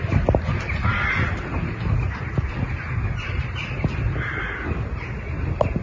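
Soft hoofbeats of a ridden horse on a sand arena surface, with a bird calling twice, about a second in and again past four seconds. A single sharp click comes near the end.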